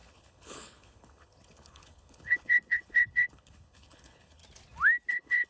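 Whistled commands to the sheepdogs: a string of five short, high pips at one pitch, then near the end a quick rising note followed by another run of pips.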